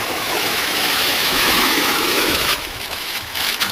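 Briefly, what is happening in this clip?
A jet of water from a hose fed by a Davey Power Chief 105 centrifugal pump spraying against an air-conditioner condenser coil: a loud, steady hiss and spatter.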